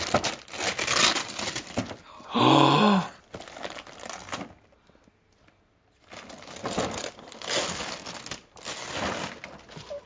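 Wrapping paper being torn and crumpled off a gift box in repeated ragged rips. A brief voice sound comes about two and a half seconds in, and the sound drops out completely for about a second and a half near the middle.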